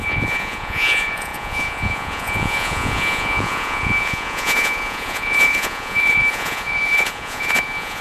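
Truck reversing alarm beeping steadily, short single-pitch beeps about twice a second.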